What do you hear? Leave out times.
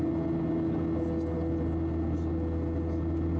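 Boeing 737-800's CFM56-7B turbofan engines heard from inside the passenger cabin: a loud, constant drone with a steady hum.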